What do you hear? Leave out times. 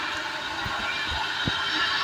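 Three-phase induction motor, started through a soft starter, running with a steady hum made of several even tones.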